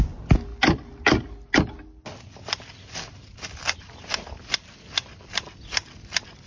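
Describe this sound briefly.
Thatching on a reed roof.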